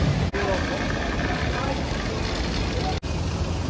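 Amusement park ambience: a steady broad rumble with indistinct voices. It breaks off in two very short dropouts, about half a second in and near the end.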